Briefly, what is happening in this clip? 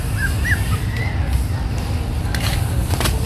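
Puppies feeding at a metal pan of rice porridge.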